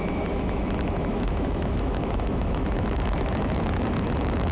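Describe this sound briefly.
Loud, steady drone of an aircraft engine heard from on board, with rushing wind and a steady high whine on top.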